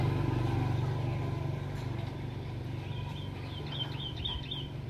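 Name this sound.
myna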